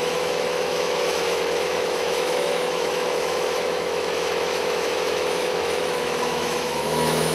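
Bobcat T250 compact track loader's diesel engine running steadily as it pushes sand. Near the end the engine note shifts and gets a little louder.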